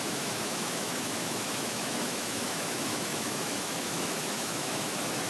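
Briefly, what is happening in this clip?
Waterfall rushing close by, a loud steady noise of falling water that does not change.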